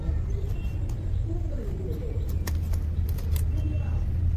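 Blunt household cloth-cutting scissors snipping ficus bonsai twigs and leaves: a handful of sharp, irregularly spaced clicks as the blades close, over a steady low hum.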